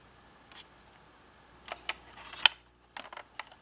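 Small plastic clicks and taps from handling a Schuco Elektro Porsche 917 toy car. A short scrape ends in a sharp snap a little past halfway, as the gull-wing door is shut and latched, followed by a few lighter clicks.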